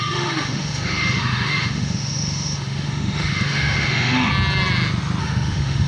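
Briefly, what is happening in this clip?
Cattle mooing.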